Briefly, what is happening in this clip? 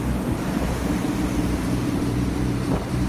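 Passenger ferry's engine running steadily under way, with the rush of water from its wake.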